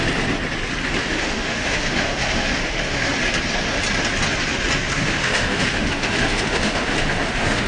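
Heavy hail pelting down on pavement and grass: a loud, steady clatter of countless small impacts, with sharper single ticks standing out in the last couple of seconds.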